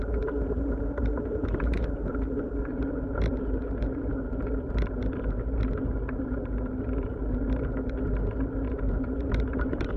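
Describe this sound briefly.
Ride noise of a bicycle on the move: a steady low rumble with a constant hum, broken by frequent sharp clicks and rattles.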